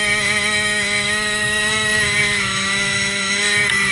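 Chainsaw held at high revs in the tree, its pitch steady and sagging slightly over the seconds. A single sharp click sounds near the end.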